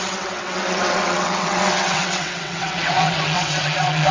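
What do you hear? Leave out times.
A pack of four-cylinder stock cars running together on the oval, a steady, many-engine drone whose pitch sags slightly as the cars go by.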